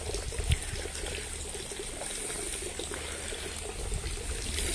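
Water trickling and running steadily.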